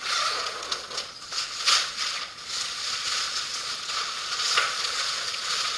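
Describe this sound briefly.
Tent stuff sack and packed tent fabric rustling and crinkling as hands open the sack and pull the tent out, a steady crackly scrunching with many small clicks.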